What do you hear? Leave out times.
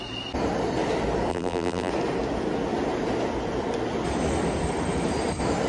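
Subway train sound: wheels squealing in steady high tones.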